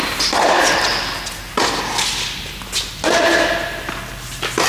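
Tennis ball struck by rackets in a baseline rally on an indoor hard court: four sharp hits about a second and a half apart, each echoing in the hall.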